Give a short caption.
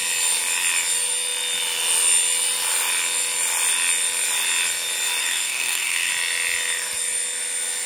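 Electric dog clippers with a comb attachment buzzing steadily as they cut through the dog's coat.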